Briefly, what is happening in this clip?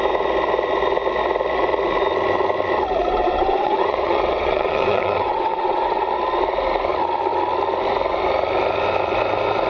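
VideoRay Pro4 ROV's electric thruster motors whining underwater, their pitch gliding up and down as the thrusters change speed.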